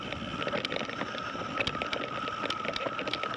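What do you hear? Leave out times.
Mountain bike descending a dirt singletrack at speed: tyres rumbling over dirt and a continuous rushing noise, with many small clicks and rattles from the bike.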